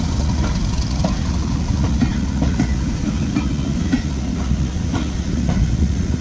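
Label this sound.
diesel locomotive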